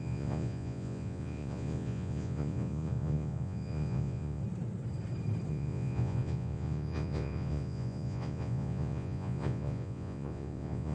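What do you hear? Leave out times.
Museum toy train running, heard from aboard: a steady low rumble with clicks of the wheels over the rail joints.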